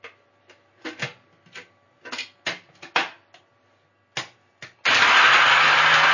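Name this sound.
blender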